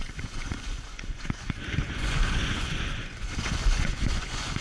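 Skis sliding and scraping over packed snow, with wind buffeting the microphone. The scraping hiss swells around the middle, and a few sharp knocks come about four seconds in.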